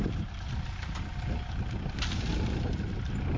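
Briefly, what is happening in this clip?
Diesel engine of a tractor-mounted sugarcane grab loader running steadily.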